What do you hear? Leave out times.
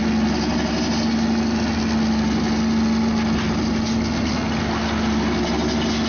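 Claas Axion tractor's six-cylinder diesel with a straight-pipe exhaust, running steadily under load while pulling a cultivator.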